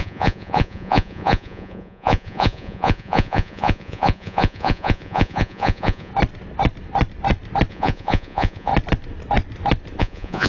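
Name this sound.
paintball marker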